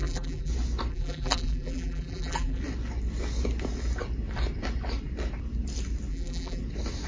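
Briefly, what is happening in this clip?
Close-miked eating: chewing on fries and a fried chicken tender, with many small crunches and wet mouth clicks, over a steady low hum.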